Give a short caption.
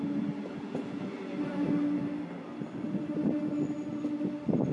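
Electric locomotive and double-deck regional coaches rolling past close by, wheels clicking over rail joints again and again.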